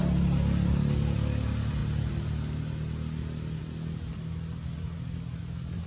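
A motor vehicle's engine running. It is loudest about half a second in, then fades slowly, as if passing by.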